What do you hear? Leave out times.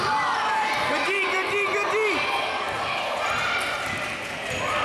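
Gym crowd noise with shouting spectators, a basketball bouncing and shoes on a hardwood court.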